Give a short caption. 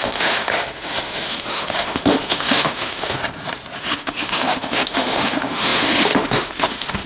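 A cardboard laptop shipping box being cut open with scissors and handled.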